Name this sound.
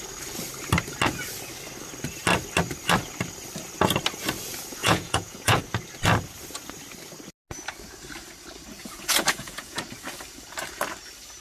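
wood striking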